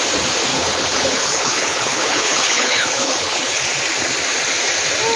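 A rocky mountain stream rushing steadily over and between boulders: a continuous, even hiss of running water.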